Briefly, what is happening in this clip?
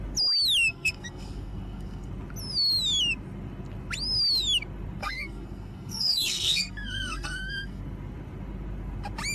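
Asian palm civet (musang) calling.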